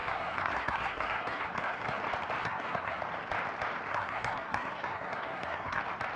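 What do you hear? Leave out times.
A theatre audience applauding.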